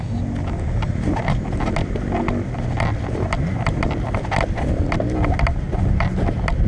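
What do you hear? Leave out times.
Handling noise from a body-worn action camera while its wearer walks.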